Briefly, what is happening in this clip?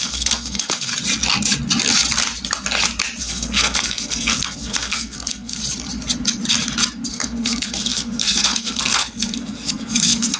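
Origami paper being folded, creased and tucked by hand close to the microphone: continuous rustling and crinkling of paper with many small crackles.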